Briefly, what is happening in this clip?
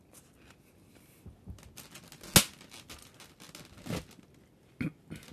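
Clear plastic bag and plastic takeaway container rustling and crinkling in irregular short bursts as food is handled.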